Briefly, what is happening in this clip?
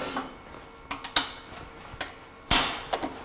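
Metal clanks and knocks of a lathe chuck and its parts being loosened and handled. There are several separate sharp strikes.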